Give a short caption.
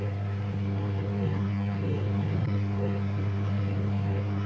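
Microwave oven running with a steady low hum.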